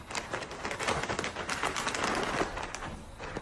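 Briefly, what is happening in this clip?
Crinkling of a foil pouch handled in the hand.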